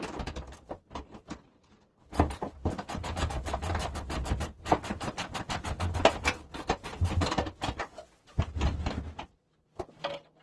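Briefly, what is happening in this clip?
Metal plow parts and hardware clinking and rattling as they are handled and fitted while a snow plow blade and its return springs are assembled.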